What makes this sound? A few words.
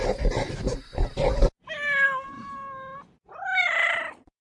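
kitten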